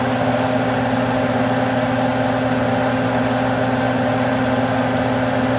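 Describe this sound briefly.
Steady mechanical hum, unchanging throughout.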